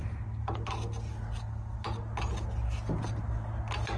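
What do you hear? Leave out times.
Hand tools clinking and clicking on the injector fittings and line caps of a diesel tractor engine as they are fitted and tightened: scattered light metallic clicks, a few sharper taps among them, over a steady low hum.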